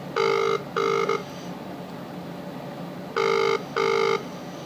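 Double-ring ringback tone of an outgoing phone call, heard through a mobile phone's earpiece: two short tones about half a second in and two more about three seconds later, the sign that the called line is ringing and not yet answered.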